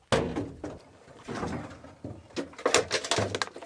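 A single heavy thunk about a third of a second in, like something shutting, then a run of lighter, irregular knocks and clatter.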